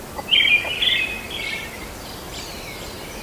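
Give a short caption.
Young chicks peeping.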